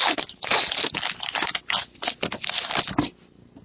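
Trading cards and a foil pack wrapper being handled: a run of irregular rustling and crinkling scrapes that stops about three seconds in.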